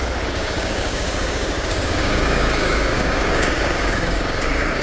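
Motorcycle engine running at low speed, under a steady rush of water from a water crossing and small waterfall; the engine grows louder about two seconds in.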